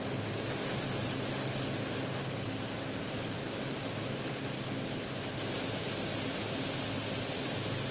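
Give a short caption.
Rounded gravel pouring steadily out of a barge hold through an unloading chute: a continuous rushing rattle of stones, with a low steady hum underneath.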